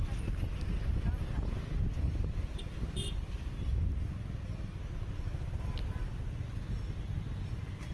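Low rumble of wind on the microphone mixed with a motorcycle's running noise as it rides slowly through city traffic. A few short, sharp traffic sounds come through about two and a half seconds in and again about five and a half seconds in.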